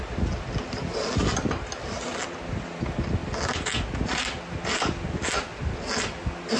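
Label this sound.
file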